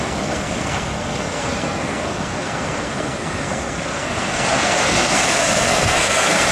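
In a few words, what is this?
ocean waves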